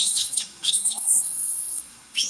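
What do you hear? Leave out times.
Infant macaque crying.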